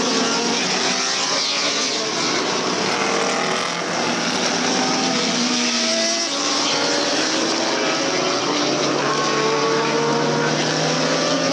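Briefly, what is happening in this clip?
Daytona Prototype and GT sports race car engines passing one after another on a wet track, the pitch climbing through the gears again and again as each car accelerates by.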